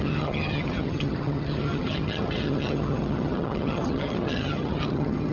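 Steady low rumble of wind on the microphone and choppy river water, with a few light knocks and faint, indistinct voices in the background.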